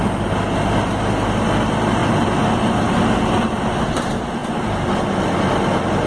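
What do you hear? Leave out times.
Scania bus heard from inside the passenger saloon: its diesel engine runs steadily.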